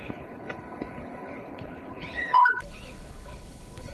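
Open-air background with faint distant voices. About two and a half seconds in comes one short, loud, high-pitched call that steps up in pitch and is cut off abruptly.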